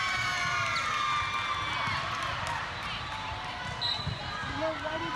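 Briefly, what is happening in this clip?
Youth volleyball players' high voices shouting and cheering in a large, echoing gym.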